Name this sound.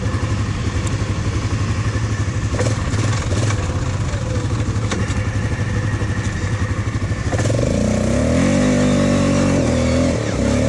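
ATV engine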